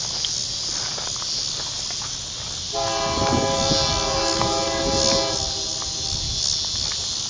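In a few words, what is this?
train horn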